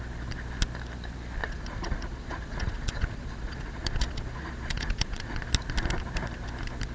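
Light, irregular clicks and rattles from a cyclocross bike and its handlebar-mounted camera jolting over bumpy frozen grass, more frequent in the second half, over a faint steady low hum.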